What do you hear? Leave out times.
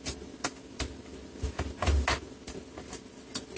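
Scattered clicks and snaps of the plastic bottom cover of an HP Pavilion 14 laptop as its clips are pried loose along the edge with a thin pry tool.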